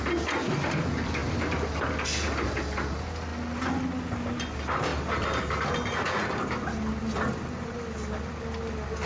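Caterpillar hydraulic excavator's diesel engine running steadily under load as it works. Dirt and rocks drop into a steel dump-truck bed with sharp clanks and knocks, and the bucket knocks again as it digs back into the pile. Short whining tones come and go from the hydraulics.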